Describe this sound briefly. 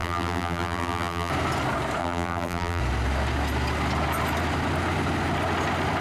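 Heavy diesel engine of an earthmoving machine running with a steady low drone.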